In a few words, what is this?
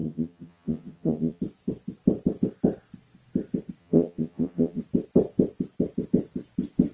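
marker pen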